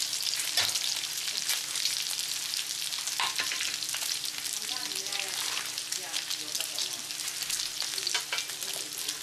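Pork belly slices frying on a hot 38 cm coated camping griddle, their fat sizzling and crackling steadily.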